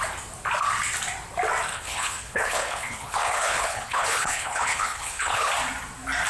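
Footsteps wading through shallow floodwater, a sloshing splash with each step about once a second.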